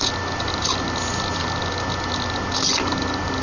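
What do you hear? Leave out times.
Handling noise on a workbench.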